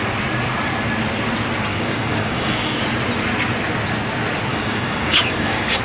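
Steady low background noise with a few faint, short, high chirps, and a sharp click about five seconds in.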